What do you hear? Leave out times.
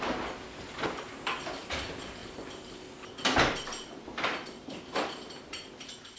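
A person moving about a house: a door, footsteps and the handling of a paper bag, heard as a string of separate knocks, thuds and rustles.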